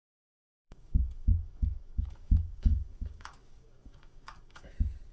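Dead silence for about the first second, then a run of dull thuds with light clicks, about three a second: keys and buttons of a computer keyboard and input devices being pressed in quick succession.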